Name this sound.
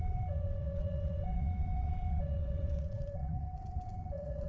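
crossing siren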